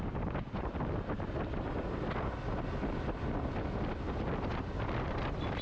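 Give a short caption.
Wind rushing and buffeting over a camera microphone on a moving motorcycle at road speed, loud and steady, masking most of the motorcycle's own running sound.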